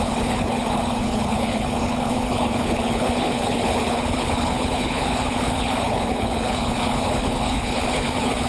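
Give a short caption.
Electric motors and propellers of an FPV tricopter, heard from the GoPro on board, running in steady forward flight as a loud, even drone whose pitch barely changes.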